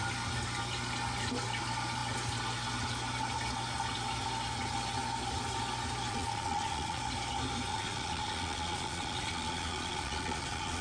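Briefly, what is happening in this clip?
Water running steadily during an aquarium water change, fed from a tap by hose into the tank while a submersible pump drains it, with a steady low hum underneath.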